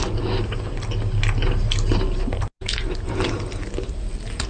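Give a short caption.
Wet squishing and dripping of a hand mixing basmati rice with oily mutton curry gravy on a steel plate.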